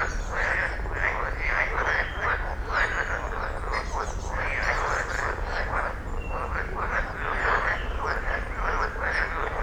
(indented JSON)
{
  "title": "Königsheide, Berlin - frog concert",
  "date": "2018-06-04 20:15:00",
  "description": "Berlin Königsheide, remains of an ancient forest, little pond with many frogs, and many Long-tailed tits (german: Schwanzmeise) in the oak trees.\n(Sony PCM D50, Primo EM172)",
  "latitude": "52.45",
  "longitude": "13.49",
  "altitude": "35",
  "timezone": "Europe/Berlin"
}